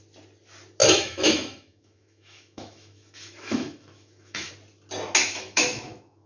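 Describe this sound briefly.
Kitchen clatter of cookware being handled on a gas stove.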